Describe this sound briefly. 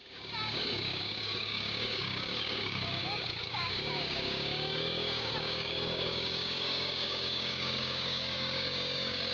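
A child's small four-wheeler engine running as it is ridden around, its pitch rising and falling.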